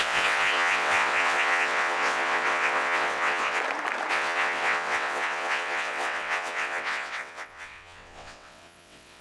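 Audience applause that starts suddenly, holds steady, then dies away about seven and a half to eight and a half seconds in.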